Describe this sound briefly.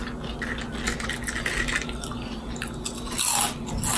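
A person chewing and smacking while eating French fries with ketchup, close to the microphone, with scattered short wet clicks.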